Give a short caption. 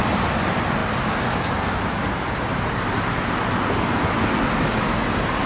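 Steady road traffic noise, an even wash of passing cars and vehicles without distinct events.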